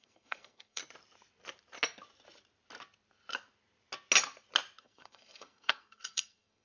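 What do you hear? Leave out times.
Old rusty metal hand tools clanking and clinking against one another as they are handled and shifted in a pile, with a dozen or so sharp knocks.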